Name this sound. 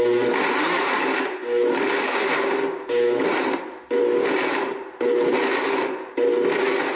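blender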